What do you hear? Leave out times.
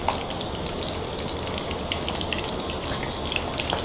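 Spring rolls deep-frying in hot oil over medium heat, with a faint, steady sizzle and many small, quick pops and crackles.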